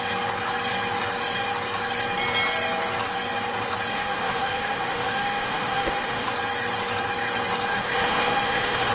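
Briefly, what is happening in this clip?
KitchenAid Professional stand mixer running steadily, its wire whisk beating chocolate batter in a stainless steel bowl, with a steady motor whine.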